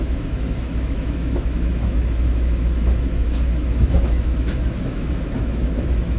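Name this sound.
light rail train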